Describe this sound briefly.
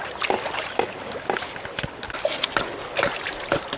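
Wooden stakes being pounded into a gravel riverbed with wooden clubs.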